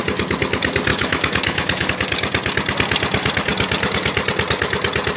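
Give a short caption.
Diesel engine driving a tubewell pump, running steadily with rapid, evenly spaced exhaust beats.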